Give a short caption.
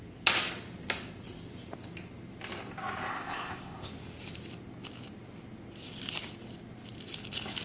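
Small translucent plastic accessory bag crinkling and rustling as fingers handle and open it.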